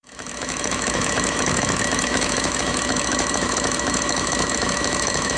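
Stand mixer running at speed, its wire whisk beating egg-white meringue toward stiff peaks in a steel bowl: a steady motor hum with a thin high whine and fast rattling. It starts abruptly just after the beginning.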